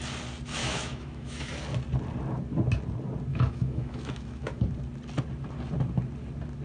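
A soap-soaked sponge is squeezed and kneaded by hand in a sink of sudsy water, making wet squelching and hissing foam. Two longer hissing squeezes come in the first couple of seconds, followed by scattered short wet pops and clicks.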